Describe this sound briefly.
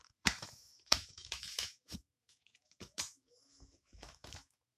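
A mailed package being torn open and handled by hand: irregular crinkling and tearing of packaging in bursts.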